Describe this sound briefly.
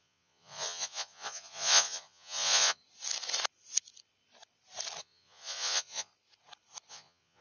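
Loose plastic Lego Technic pieces clattering and scraping on a wooden surface as hands sort through the pile, with sharp clicks of parts being pressed together.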